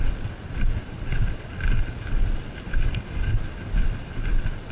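A hiker walking at a steady pace on a muddy forest path: footsteps and trekking-pole strikes, about two a second.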